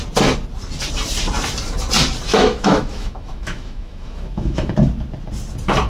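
Sheets of paper being handled and turned over on a table: a series of short rustles, several close together a couple of seconds in and more near the end.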